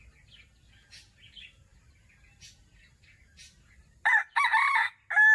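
Rooster crowing once about four seconds in, loud, in three parts, with the last note held. Before it, small birds chirp softly.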